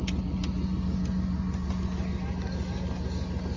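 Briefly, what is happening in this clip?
An engine running steadily.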